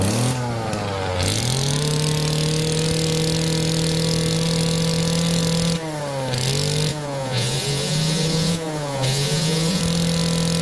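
Kawasaki TD18 two-stroke brush-cutter engine running and revved by hand at the carburettor. It climbs to a high, steady rev and holds for about four seconds. It then drops and is blipped back up three times, falling off again near the end.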